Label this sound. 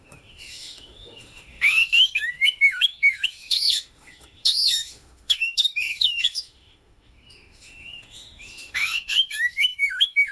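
magpie-robin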